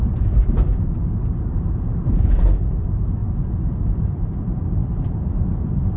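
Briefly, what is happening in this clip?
Audi 3.0 TDI V6 diesel wagon heard from inside the cabin, pulling steadily uphill under load while towing a heavy trailer: a steady low engine drone mixed with tyre and road rumble.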